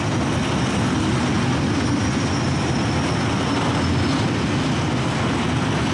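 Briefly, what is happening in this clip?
Freight train of covered hopper wagons rolling past close by: a steady, loud rumble of steel wheels on the rails, with faint high-pitched wheel squeal now and then.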